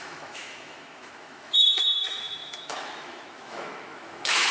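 Referee's whistle: one shrill blast just under two seconds in, loudest at its start and then trailing off. Near the end a sudden loud burst of noise breaks in.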